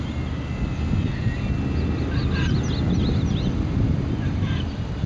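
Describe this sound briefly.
The RC Extra 300S's motor and propeller whining in flight.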